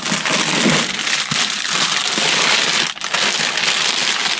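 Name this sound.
plastic bag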